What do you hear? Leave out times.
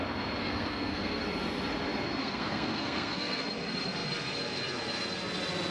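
Twin jet engines of an F-15E Strike Eagle running at low power while it taxis and holds: a steady whine over a rushing roar.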